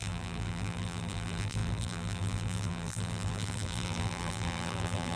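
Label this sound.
clicks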